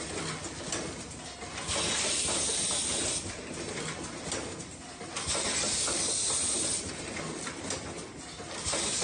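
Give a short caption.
Automatic power cord assembly machine running, with constant mechanical clatter and small clicks from its conveyor and actuators.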